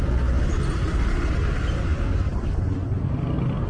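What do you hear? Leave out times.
Urban street traffic.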